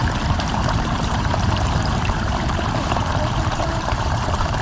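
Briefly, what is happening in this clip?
Water pouring steadily in a thin sheet over the lip of a mud bank and splashing into the pool below.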